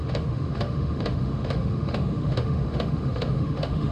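Chinese diesel parking heater's fuel dosing pump ticking steadily, a little over two ticks a second, over the steady hum of its combustion-air blower. The heater is in a start-up attempt on a battery too low to sustain it.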